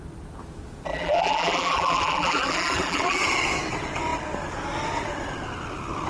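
LRP S10 Blast BX RC buggy's brushless electric motor whining up in pitch as the car launches about a second in, with its tyres hissing over brick pavers; the sound fades as the car drives off.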